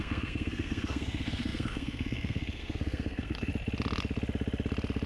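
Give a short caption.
Husqvarna FC350 four-stroke single-cylinder dirt bike engine running hard under load, heard from on board.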